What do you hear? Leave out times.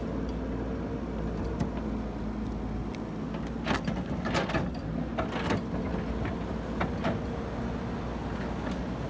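Caterpillar tracked excavator's diesel engine running steadily under work, with intermittent sharp metallic clanks and knocks as the bucket and arm work through soil, stumps and brush.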